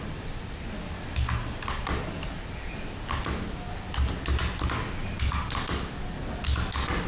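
Laptop keyboard being typed on: irregular keystroke clicks in short clusters with brief pauses, as a username is keyed in.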